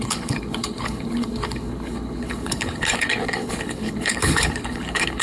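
Irregular small plastic clicks and taps as a Decoy Detonator toy is handled and the knob on its top is turned, with one louder knock about four seconds in.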